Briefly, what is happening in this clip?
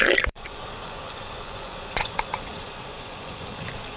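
Pool water splashing and gurgling around an action camera as it dips in and out of the surface.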